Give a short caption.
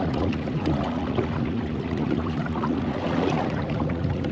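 Water sloshing and splashing around a kayak.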